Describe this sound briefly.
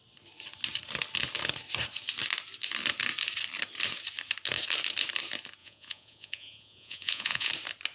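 Ground-cinnamon spice sachet being torn open and crinkled in the hand.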